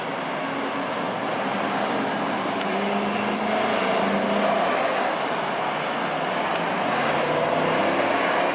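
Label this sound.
motorcade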